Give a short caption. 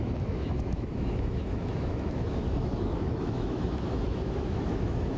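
Wind buffeting the microphone, a loud steady low rushing, over flowing canal water.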